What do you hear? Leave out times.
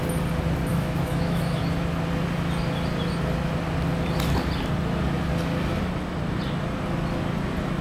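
A steady low mechanical hum.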